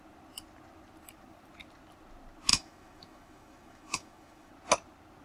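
Separate computer keyboard keystrokes against near silence: about half a dozen single key clicks, the clearest three near the middle and toward the end.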